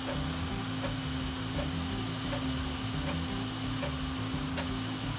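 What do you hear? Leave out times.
Epson L3110 inkjet printer printing a photo: the print-head carriage shuttling and the paper feeding out make a steady mechanical whir with light regular ticks.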